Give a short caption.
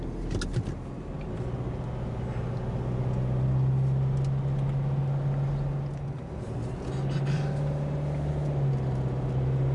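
Car engine and road noise heard from inside the cabin while driving.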